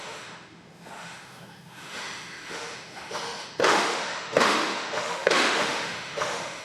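A series of loud thuds, roughly one a second, beginning about three and a half seconds in, each fading out in a long echo as in a large hall.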